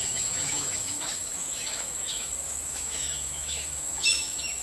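A steady, high-pitched insect chorus, with one short, sharp sound about four seconds in.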